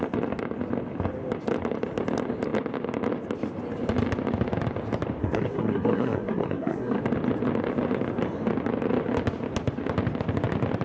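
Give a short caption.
Fireworks display: a dense, unbroken run of bangs and crackles, many reports close together.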